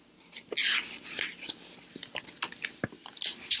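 Glossy magazine pages being handled and turned: scattered soft crinkles and small clicks of paper, with one sharper snap about one and a half seconds in and a quicker run of small clicks near the end.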